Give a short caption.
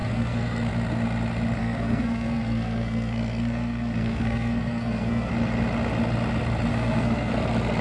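Takeuchi TB28FR mini excavator's diesel engine idling steadily.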